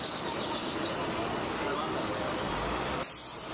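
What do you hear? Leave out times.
Busy street noise: traffic running and people talking.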